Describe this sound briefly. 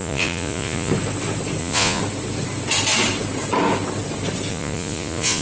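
Soy-sauce beef broth simmering in an aluminium wok, with scattered soft pops and ticks over a low steady background hum.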